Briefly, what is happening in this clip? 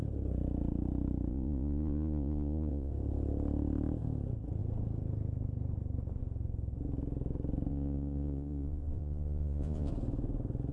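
Royal Enfield Himalayan's 411cc single-cylinder engine running through a Red Rooster aftermarket exhaust with the dB killer removed, heard from the saddle while riding. The note climbs and drops several times with throttle and gear changes.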